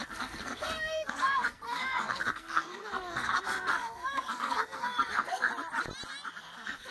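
A large flock of domestic ducks and geese calling over one another, many quacks and honks overlapping without a break. The birds are hungry and crowding in to be fed.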